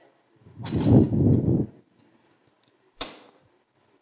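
Folding work table being opened out: a second-long stretch of its frame shifting and scraping, then a single sharp click about three seconds in as a part locks into place.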